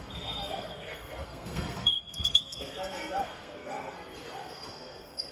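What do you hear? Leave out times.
Basketball bouncing on a hardwood court during play in a large sports hall, with a few brief high squeaks from sneakers on the floor and players' voices calling out.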